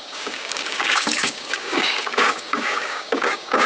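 Water sloshing and splashing, mixed with irregular knocks and clinks of a pot or utensils. It grows busier after the first half-second, with a few sharper knocks near the end.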